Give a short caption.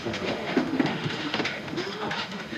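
Dining-hall noise of many people eating together: an indistinct murmur of voices, with spoons clinking and scraping against bowls.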